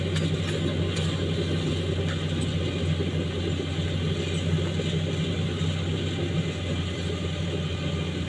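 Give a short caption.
Crawler bulldozer's diesel engine running steadily with a low rumble, slowly growing fainter as the machine moves away.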